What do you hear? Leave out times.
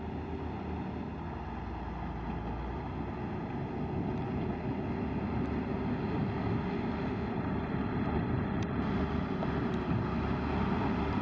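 A 1973 Mack RL600L dump truck's diesel engine running as the truck drives.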